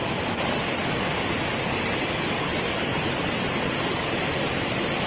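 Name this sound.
stream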